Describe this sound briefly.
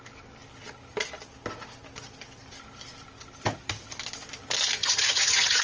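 A few light taps of cards set down on a table.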